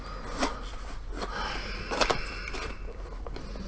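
Cardboard mug box being handled and opened: light rustling and scraping of card, with a few sharp ticks and crinkles.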